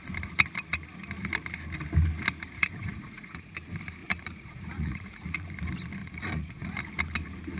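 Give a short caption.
Paddling in a four-person racing canoe: paddle strokes and splashing water, with frequent sharp irregular clicks and knocks over a low rumble of water and movement.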